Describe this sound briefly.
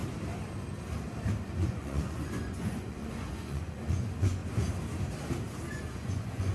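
Long freight train of hopper wagons rolling past at close range: a steady rumble of wheels on rail.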